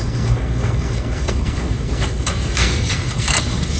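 A steady low rumble, with a few short rustles and clicks near the end as clothes on hangers are handled on a metal rack.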